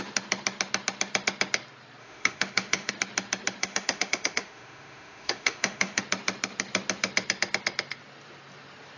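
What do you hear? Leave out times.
A steel chisel is driven into wood with rapid hammer taps, cutting out a round boss on a wooden bicycle seat.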